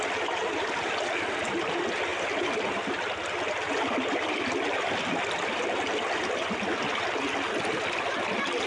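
Water rushing steadily along a concrete irrigation canal.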